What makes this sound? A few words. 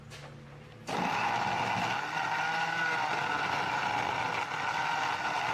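blender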